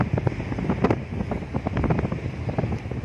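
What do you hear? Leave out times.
Wind buffeting the microphone on a moving ship's open deck: a gusty low rumble with many irregular thumps.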